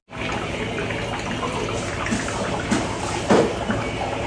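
Water bubbling and churning in an aerated live-fish tank, a steady rushing noise, with two sharp knocks in the second half.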